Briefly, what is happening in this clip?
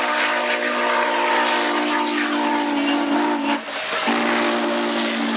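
Norfolk & Western 611's steam chime whistle blowing a chord in long blasts, broken by short gaps, over a steady hiss of steam as the locomotive draws near.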